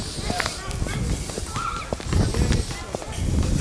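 Footsteps on a paved road, with low rumbling wind and handling noise on the camera microphone as the person filming walks. Faint voices are in the background.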